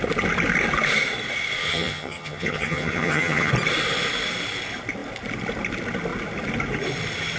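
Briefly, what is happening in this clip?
Scuba breathing underwater.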